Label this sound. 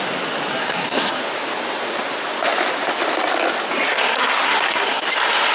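camping stove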